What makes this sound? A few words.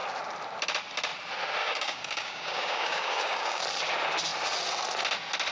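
pistol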